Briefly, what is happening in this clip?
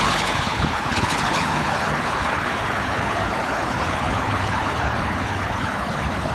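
Steady city street traffic: cars driving past on a busy road, their engine and tyre noise rising and falling.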